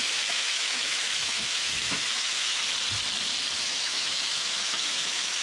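Red snapper fillets frying in butter in a skillet, a steady hissing sizzle throughout, with a few faint knocks.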